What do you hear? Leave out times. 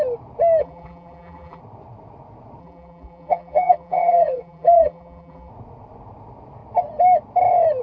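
Spotted dove cooing.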